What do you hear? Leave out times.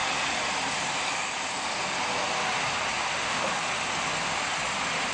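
A Märklin Delta BR41 model steam locomotive running on Märklin K-track and M-track: a steady whirr of its motor and wheels rolling on the rails.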